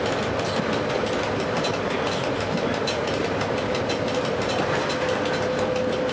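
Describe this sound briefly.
EU07 electric locomotive running along the track, heard from inside its cab: a steady rumble of wheels and running gear with a steady hum.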